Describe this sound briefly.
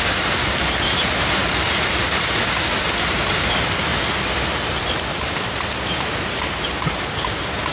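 Garlic and mushrooms sizzling in oil in a stainless frying pan over a wood fire.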